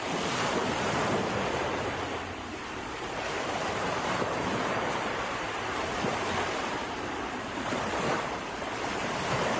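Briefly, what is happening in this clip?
Small waves breaking and washing up a sandy beach.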